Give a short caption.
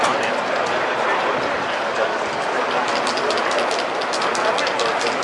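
Indistinct chatter of many voices mixed with street noise, with no words standing out.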